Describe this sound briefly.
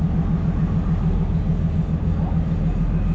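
Diesel train engine running with a steady low drone.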